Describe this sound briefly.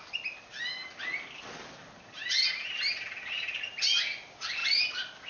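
Several male domestic canaries singing at once, long runs of rapid trills and chirps overlapping one another.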